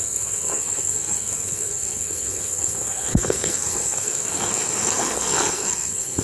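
Steady high-pitched insect drone from the riverbank vegetation, with a sharp double knock about three and a half seconds in and faint water swishing near the end as the net is handled in the river.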